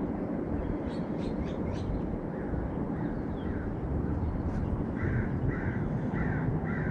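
A bird calling five times in a harsh, evenly spaced series about half a second apart, starting about five seconds in, over steady outdoor background noise.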